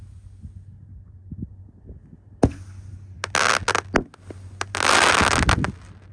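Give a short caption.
Five-inch canister aerial fireworks shells firing in sequence.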